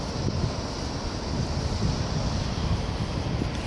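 Wind on the microphone: a steady low rumble with a thinner hiss above it.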